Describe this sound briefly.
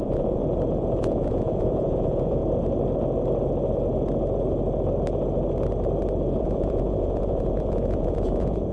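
Steady in-cab engine and tyre noise of a truck driving along a concrete highway, with scattered light clicks and rattles.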